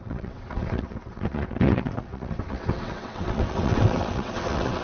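Strong mountain wind buffeting the camera microphone: a low rumbling rush, with gusts hitting hardest about two seconds in and again about four seconds in.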